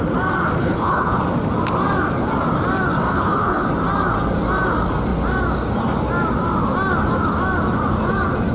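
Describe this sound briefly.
A flock of birds calling.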